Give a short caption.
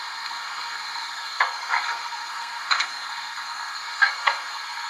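Hornby OO gauge Bittern's Zimo sound decoder playing stationary steam locomotive sounds through its small speaker: a steady hiss.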